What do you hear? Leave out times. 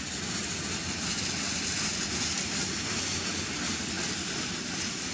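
Freight cars of a passing train rolling by: a steady wheel-on-rail rumble with clacking over rail joints.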